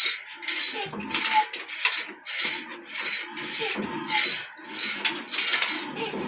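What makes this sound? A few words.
diesel engine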